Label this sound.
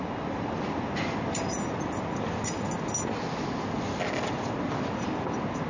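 keys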